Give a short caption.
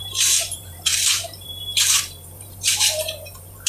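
Knife cutting through a tomato held in the hand, the pieces dropping into a pot of chopped vegetables.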